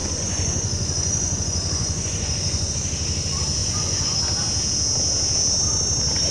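Insects droning in a garden: one steady high-pitched hum that holds without a break.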